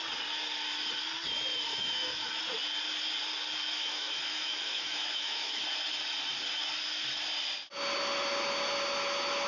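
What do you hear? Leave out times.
A power drill spinning a scrub brush over foamed car carpet, its motor whining steadily.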